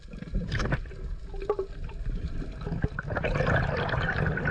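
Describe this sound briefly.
Underwater sound on a diving camera: water rushing and gurgling over the housing as the diver swims.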